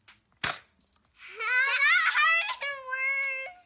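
A Nerf blaster fires once with a sharp snap about half a second in. About a second later a child lets out a long, high-pitched cry that rises and wavers, then holds steady, in pain from the dart hit.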